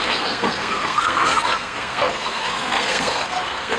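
Scale electric 4WD short course RC trucks racing on a dirt track: a high motor and drivetrain whine that rises and falls with the throttle, over a hiss of tyres on dirt, with a few sharp knocks.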